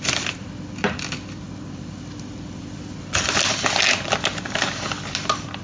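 Plastic bag of shredded cheese crinkling as it is gripped and handled, in a cluster of crackles about three and a half seconds in that lasts around two seconds, with one more crinkle near the end. A short rustle and a light click come in the first second.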